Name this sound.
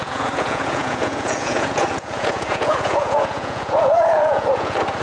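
dog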